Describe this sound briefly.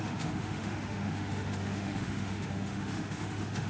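Kubota DC70 combine harvester's diesel engine running steadily with an even hum as the machine cuts and threshes lodged rice.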